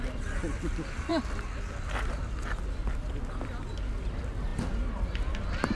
Paul-Linke-Ufer, Kreuzberg, Berlin - boule player
boule player's place at Paul-Linke-Ufer, alongside Landwehrkanal. it's the first spring day, sunny and warm, everybody seems to be out.
(geek note: SD702 DAP4060 binaural)